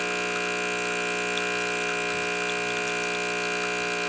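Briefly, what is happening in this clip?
The pump of a 1990 Caffeitaliano (Technosystems) pod espresso machine running with a steady hum, pushing hot water through an espresso pod while brewing a shot.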